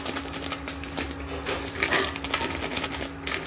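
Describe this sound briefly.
Plastic packet of gram flour crinkling and crackling rapidly as it is tipped and shaken over a steel pot.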